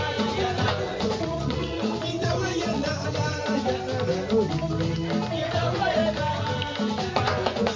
Argile Tour 1997, Bobo-Dioulassou